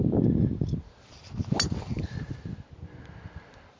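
A Wilson Staff DynaPower driver striking a golf ball off the tee: one sharp, short crack of impact about two seconds in.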